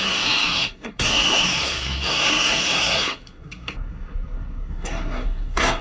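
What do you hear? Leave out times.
Cordless drill-driver driving screws into wood.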